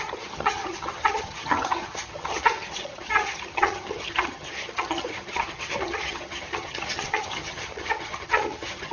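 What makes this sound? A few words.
puppies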